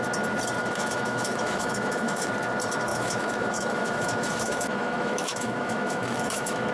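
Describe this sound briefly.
Handling noise of bar tape being wound and stretched onto drop handlebars: irregular rustling and crackling, over a steady background hum that shifts at a few abrupt cuts.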